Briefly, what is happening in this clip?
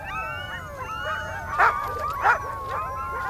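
A pack of sled dogs yelping, whining and howling over one another in many short, overlapping calls.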